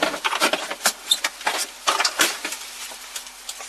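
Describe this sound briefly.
Scattered light clicks and rattles of metal parts and straps being handled.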